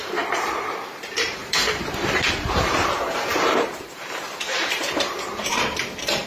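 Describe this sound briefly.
Scattered clicks, knocks and rustles of hands working at kitchen power points: appliance plugs being pulled from the wall sockets and cords and appliances shifted on the bench.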